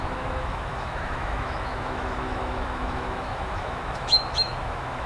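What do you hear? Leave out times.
Common chaffinch giving short, sharp single call notes.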